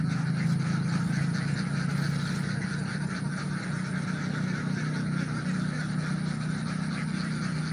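A steady low engine hum with a constant hiss over it, unchanging throughout.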